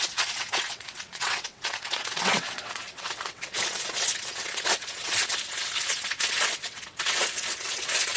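Packaging crinkling and rustling as it is handled and opened, in a run of irregular crackles.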